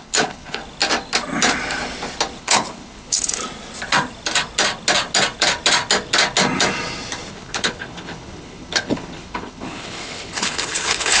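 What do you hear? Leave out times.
Hand work on a mill/drill's spindle and chuck.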